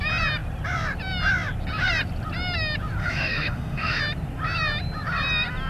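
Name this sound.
crow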